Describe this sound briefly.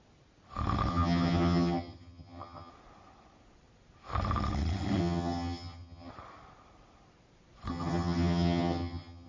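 A person snoring steadily.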